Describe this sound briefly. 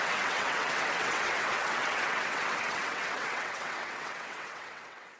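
Large audience clapping steadily.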